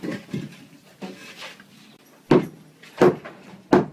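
Softer scraping and handling sounds, then three sharp knocks about two-thirds of a second apart.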